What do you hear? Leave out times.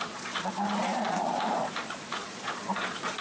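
Light raindrops ticking in a steady patter.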